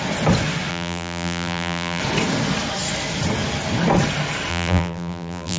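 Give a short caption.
Kitchen sink tap running as dishes are washed.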